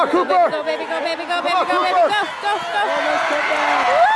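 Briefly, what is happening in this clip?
Football spectators shouting and cheering over one another during a scoring play, a two-point conversion catch.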